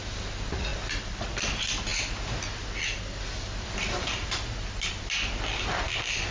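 A table knife scraping spread out of a plastic tub and across a crusty bread roll: a run of short, irregular scrapes and light clicks.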